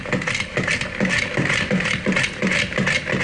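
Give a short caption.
Metal pump-action spinning top being spun up.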